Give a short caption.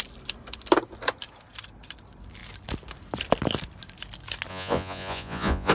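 Car keys jangling and clinking in irregular bursts, mixed with sharp knocks and rustles from a phone being handled on the move.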